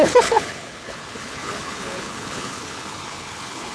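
Small waterfalls running steadily over rocks into a pond, an even rush of water.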